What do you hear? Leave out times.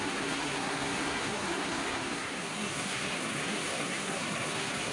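River water rushing over bedrock ledges in a steady rush.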